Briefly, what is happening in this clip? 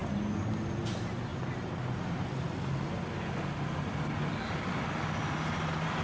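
Truck engine running steadily as the truck drives along.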